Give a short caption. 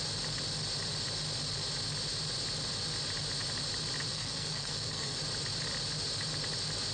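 Microlight aircraft's engine and propeller running steadily in flight, heard loud and constant from on board, with a steady high-pitched whine over the low drone.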